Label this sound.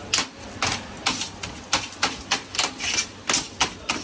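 spatula chopping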